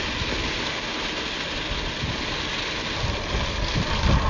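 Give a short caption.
Pelleted protein deer feed poured from sacks into a rotomolded plastic gravity feeder's hopper.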